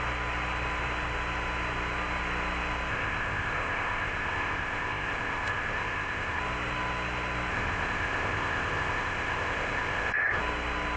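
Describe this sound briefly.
Hiss on the Apollo 16 lunar-surface radio link.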